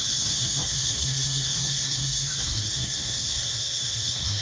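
Steady, high-pitched chorus of insects buzzing without a break, with a low steady hum underneath.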